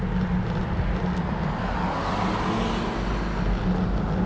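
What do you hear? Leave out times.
Steady wind rumble on the microphone of a camera riding along on a road bicycle, mixed with tyre and road noise.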